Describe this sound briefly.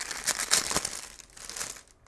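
Clear plastic packaging bag crinkling in uneven bursts as hands open it and slide out the fabric pouch inside.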